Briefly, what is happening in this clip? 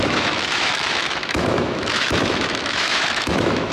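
Fireworks crackling.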